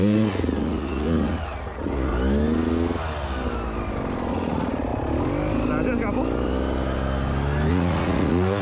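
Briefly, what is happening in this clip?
Beta 200RR two-stroke enduro engine revving up and down over and over, the throttle opened and closed in quick bursts as the bike picks its way over tight, low-traction rocky ground.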